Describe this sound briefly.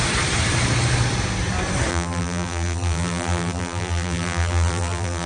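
Automatic carpet washing machine running, its row of rotating scrub brushes and water nozzles working over a wet rug: a steady rushing noise over a low motor hum.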